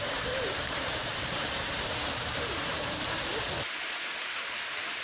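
Steady rushing of a waterfall and river. Nearly four seconds in it drops suddenly to a quieter, thinner hiss.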